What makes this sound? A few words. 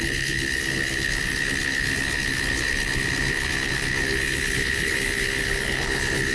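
electric motor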